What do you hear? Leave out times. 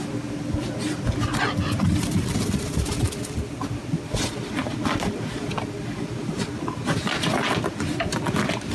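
A small wet, shaggy dog rolling on its back and rubbing itself dry along a carpet: irregular scuffing and scrabbling of fur and paws on the pile.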